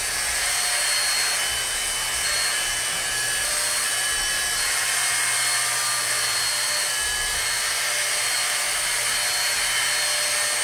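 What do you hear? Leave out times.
CNC lathe turning a metal part.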